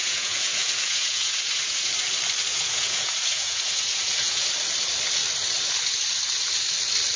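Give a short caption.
Steady rushing and splashing of water from a thin waterfall pouring down a rock cliff onto stones, in rain.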